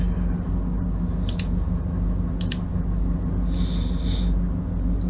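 Three computer mouse clicks, each a quick press-and-release pair, spaced about a second or more apart, over a steady faint low electrical hum. A short faint high tone sounds about four seconds in.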